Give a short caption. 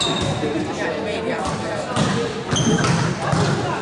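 Indoor volleyball in a large sports hall: irregular sharp thuds of a volleyball being bounced and struck, under the players' and onlookers' voices calling and talking.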